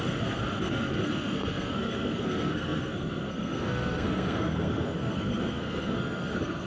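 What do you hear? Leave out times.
Trail bike engine running while riding over rough rock, mixed with heavy wind noise on the microphone.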